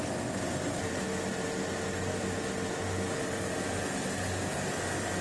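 Carrier Carlyle 06E semi-hermetic reciprocating compressor on a Carrier 30GT chiller running steadily with a low hum, started directly with its oil pressure switch bypassed.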